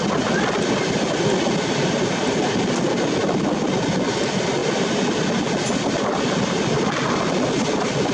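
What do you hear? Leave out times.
Rajdhani Express passenger coach running along the track, heard from its doorway: a steady, loud noise of wheels on rails.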